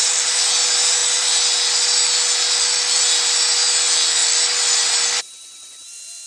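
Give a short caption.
Angle grinder clamped in a bandsaw as a makeshift lathe, grinding a steel pipe bushing down to size.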